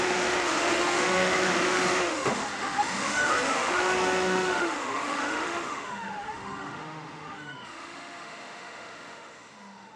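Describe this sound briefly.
XCMG ZL50GN wheel loader's diesel engine revving up and down over and over as the machine works, with a couple of sharp knocks and short high beeps at times.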